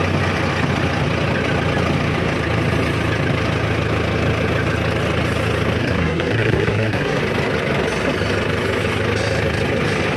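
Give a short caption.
Mahindra Arjun Novo 605 DI tractor's four-cylinder diesel engine running steadily as the tractor drives along.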